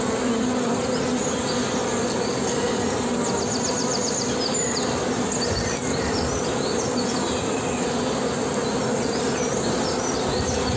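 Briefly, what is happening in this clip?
Honeybees buzzing steadily on the open frames of a small mating nuc as a comb is lifted out, a steady hum.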